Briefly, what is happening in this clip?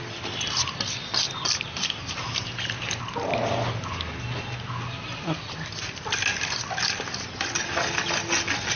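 A hand squishing and sloshing raw snakehead fish through spice paste and water in an iron karai, with wet splashes and small clicks against the pan. Short animal calls sound now and then in the background.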